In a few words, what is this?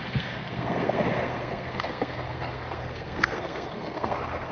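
waves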